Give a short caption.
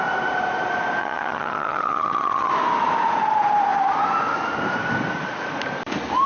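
Fire truck's mechanical Q siren wailing.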